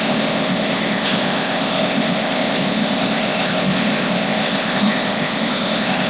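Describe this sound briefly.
Neato XV-25 robot vacuum running, a steady hiss with a low hum from its motor and brush.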